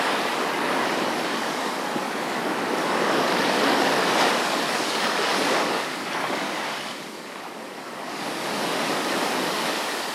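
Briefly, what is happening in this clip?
Sea waves washing in and out in slow swells.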